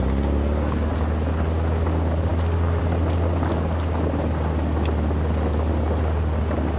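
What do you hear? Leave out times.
Engine of a small vehicle driving slowly along a dirt track.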